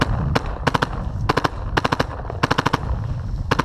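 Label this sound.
paintball marker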